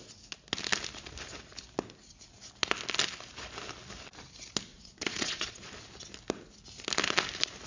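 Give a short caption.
Soft blocks of gym chalk crunching and crumbling as fingers squeeze and break them apart. The sound is an irregular run of dry crackles and short crunches, some sharper and louder than others.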